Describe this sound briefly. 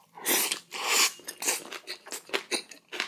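Close-miked eating of spicy ramen with red crab, shrimp and kimchi: a steady run of wet chewing and crunching clicks.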